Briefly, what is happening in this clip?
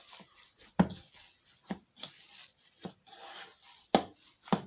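Bare hands kneading and squeezing a spiced mashed-potato mixture in a bowl: soft squelching and rustling, broken by irregular sharp knocks, a handful of them much louder than the rest.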